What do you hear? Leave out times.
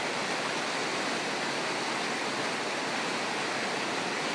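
Shallow river running fast over rocks and small riffles: a steady, even rush of water that does not change.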